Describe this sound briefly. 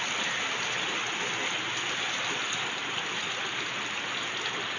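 Heavy rain falling in a steady downpour, an even hiss of drops splashing on wet ground and in water-filled basins.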